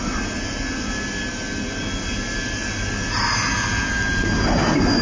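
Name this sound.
subway train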